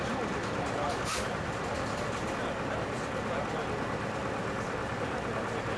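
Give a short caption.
Heavy modular transporter's diesel power unit running steadily, with faint voices in the background.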